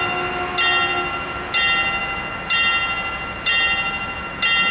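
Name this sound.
crossing bell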